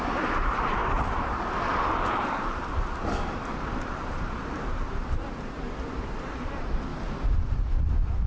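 Road traffic on a busy multi-lane road: a steady hiss of passing cars and tyres, with one vehicle swelling loudest in the first three seconds, and a low rumble underneath.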